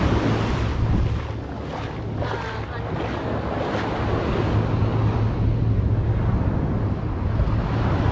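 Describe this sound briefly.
Ocean surf.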